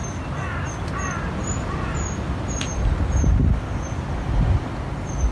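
A bird calling three or four times in quick succession about half a second in, short harsh notes, over steady background noise, with a low rumble on the microphone a little past halfway.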